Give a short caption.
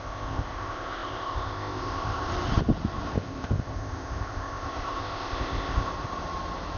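Class 158 diesel multiple unit moving away under power: its diesel engines rumble.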